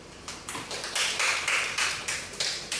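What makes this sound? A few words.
applause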